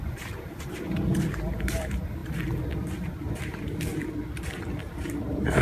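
Footsteps on a brick-paved walkway at about two steps a second, under low, indistinct voices, with a brief louder sound near the end.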